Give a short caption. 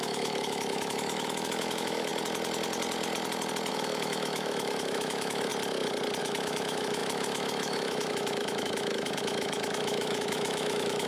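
A 1970s Stihl S10 two-stroke chainsaw running steadily on the bench while its carburettor is being tuned, its idle screw turned up half a turn to keep it from dying for lack of fuel.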